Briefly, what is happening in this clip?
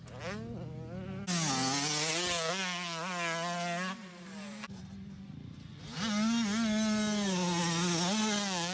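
Motocross dirt bike engines revving hard as the bikes ride the track, with the pitch wavering as the throttle opens and closes. The sound comes in three loud surges with quieter spells between.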